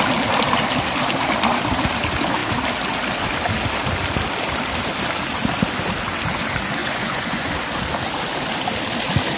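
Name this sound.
stream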